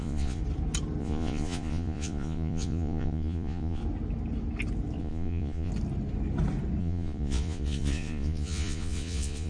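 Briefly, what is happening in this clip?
Eating a carne asada burrito: bites and chewing, with the paper wrapper rustling, heard as many small clicks and crunches.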